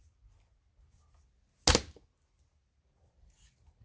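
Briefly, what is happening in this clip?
A 60 cm, 1.4 kg Hults Bruk Swedish axe splitting firewood logs on a chopping block.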